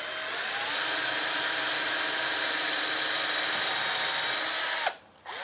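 Cordless drill spinning up and drilling a hole into a knotty alder door frame, its motor whine rising at the start and then running steadily for about five seconds before cutting off. A brief second burst follows just after.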